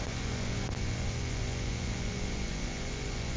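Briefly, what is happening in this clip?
Steady electrical mains hum from the sound system's microphone, with a few faint knocks of the handheld microphone being handled.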